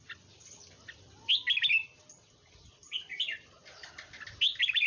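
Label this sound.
bulbul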